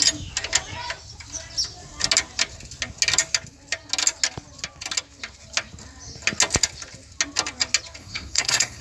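Irregular sharp metal clinks and ticks of a steel spanner working a bolt on a Massey Ferguson tractor's crown wheel and pinion housing. They come in uneven clusters about once a second.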